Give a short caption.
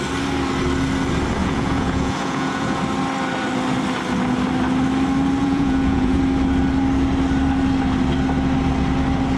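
Diesel engine of a Komatsu D31PX crawler bulldozer running steadily as it pushes wet soil.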